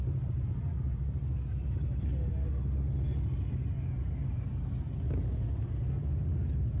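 Motorcycle engines running, a loud steady low rumble, with people's voices faintly underneath.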